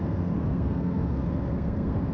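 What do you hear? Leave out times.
Bautek Skycruiser trike's engine and pusher propeller, running at low power and growing louder.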